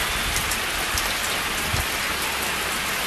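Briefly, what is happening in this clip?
Steady rain falling on a lake and the trees around it, an even hiss with no letup.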